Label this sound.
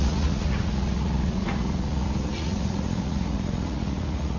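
machinery engine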